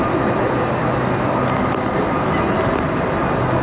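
Railway station platform ambience under an arched train-shed roof: a steady low hum from the trains standing at the platforms, with background voices and a couple of sharp clicks about two and three seconds in.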